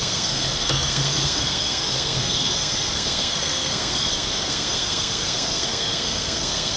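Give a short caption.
Steady chorus of insects calling from the surrounding trees, an even high-pitched drone that does not change, with a faint low hum underneath at times.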